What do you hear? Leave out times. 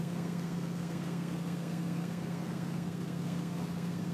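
Single-engine floatplane's piston engine and propeller running steadily in flight, heard from inside the cockpit: a constant loud hum with one strong low tone and no change in pitch.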